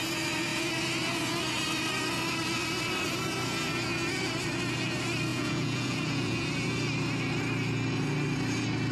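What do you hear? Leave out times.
Several radio-controlled racing boats running at speed on the water, their motors whining at overlapping, wavering pitches.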